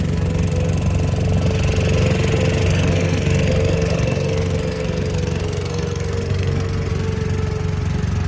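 Motorboat engine running steadily under way: a low, even drone with a higher whine above it that sags slightly in pitch over the last few seconds, over the hiss of water along the hull.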